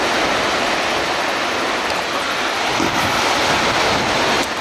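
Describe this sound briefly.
Surf breaking along an ocean beach, a steady even rush, mixed with wind on the microphone.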